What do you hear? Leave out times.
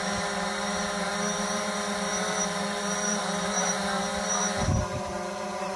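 A quadcopter drone hovering, its propellers giving a steady multi-tone hum.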